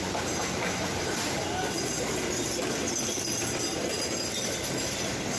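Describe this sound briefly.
Steady background din of a busy market: a dense mix of distant voices, footsteps and scattered clatter, with occasional sharp clicks.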